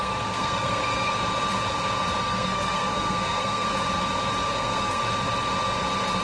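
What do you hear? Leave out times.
Steady mechanical hum, like a fan or ventilation running, with a constant high-pitched whine and no change in level.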